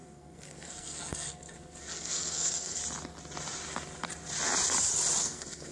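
Skis carving on packed snow, a scraping sound of the edges that grows louder turn by turn as the skier comes close and is loudest near the end, with a few sharp clicks along the way.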